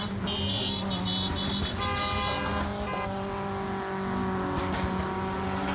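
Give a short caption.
Car engines revving hard, their pitch rising and falling again and again, as cars drift and skid on a street.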